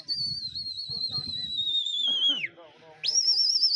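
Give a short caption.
Two long, shrill whistles, the kind pigeon fanciers use to drive a flock up and keep it flying.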